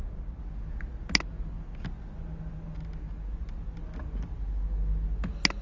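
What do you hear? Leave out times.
Computer keyboard keys pressed.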